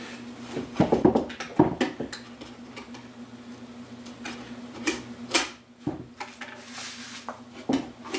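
Wooden hive parts being handled on a workbench: scattered knocks, taps and short scrapes of wood on wood. A steady low hum runs underneath.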